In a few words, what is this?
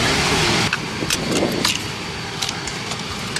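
car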